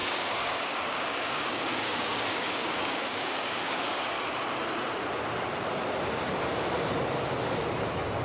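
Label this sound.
freight train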